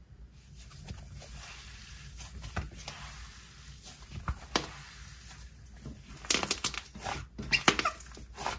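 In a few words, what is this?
slime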